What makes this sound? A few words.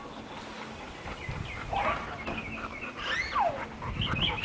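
child, bird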